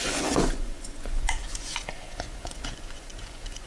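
Handling noise as a Milwaukee M18 random orbit sander is picked up off a kitchen scale and moved about. There is a brief rustle, a solid knock about half a second in, then a few sharper clicks and light taps.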